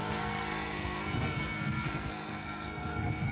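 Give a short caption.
Small moped engine running steadily under load as it drags a wooden plough through a field, with a couple of brief low surges.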